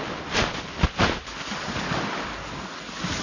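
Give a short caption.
Close-up rustling and crinkling of nylon shelter fabric and an inflatable sleeping pad being handled.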